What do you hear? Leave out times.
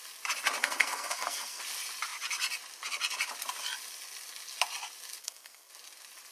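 Eggs sizzling in a nonstick frying pan while a slotted turner stirs and breaks them up, with repeated scrapes and taps of the utensil against the pan.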